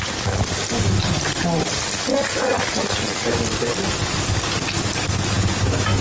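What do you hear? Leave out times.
Samosas deep-frying in a pan of hot oil: a steady sizzle with fine crackling, over a low hum.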